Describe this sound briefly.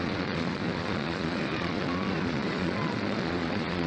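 Racing kart engines running on the track, blending into a steady, unbroken buzz with no single engine standing out.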